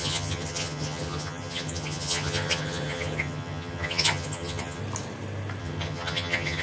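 Juice dripping and trickling from handfuls of salted grated zucchini squeezed by hand into a plastic bowl, in faint scattered drips and small splashes.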